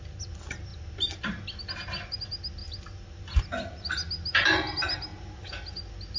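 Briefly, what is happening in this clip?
Canary nestlings begging: high, thin cheeps.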